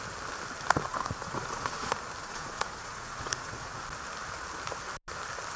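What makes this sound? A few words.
rain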